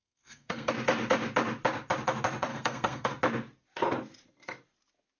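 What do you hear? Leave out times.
Rapid clattering and clicking of small metal parts.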